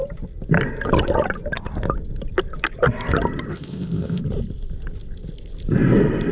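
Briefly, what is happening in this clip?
Irregular rushes of seawater sloshing and gurgling around an action camera held at and just under the surface, with muffled, voice-like sounds mixed in.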